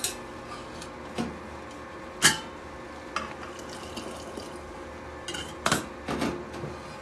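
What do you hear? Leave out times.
A red drip kettle and the lid of a stainless-steel kettle being handled: a string of metal clinks and knocks.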